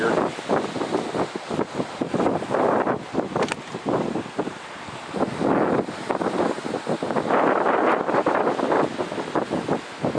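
Wind buffeting the camera's microphone in uneven gusts, a loud rough rushing that swells and dips every second or so.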